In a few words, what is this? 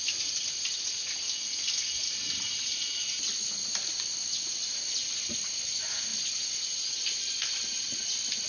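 insects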